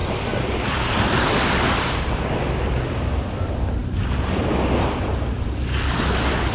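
Small waves washing up on a sandy beach, the surf swelling three times, over a steady low rumble of wind on the microphone.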